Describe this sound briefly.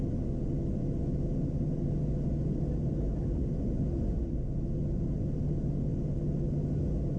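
Cabin noise of a Boeing 737-700 airliner taxiing, heard from a window seat beside the wing: its CFM56-7B turbofan engines running at taxi power, a steady low rumble with a steady hum through it.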